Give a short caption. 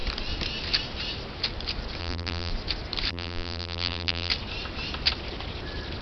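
Short, irregular light taps and clicks coming in quick clusters, typical of a red-bellied woodpecker pecking at a seed cake on a wooden feeder tray.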